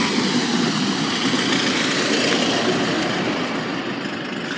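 A motor vehicle passing by: engine and road noise that builds, peaks about halfway through, then fades away.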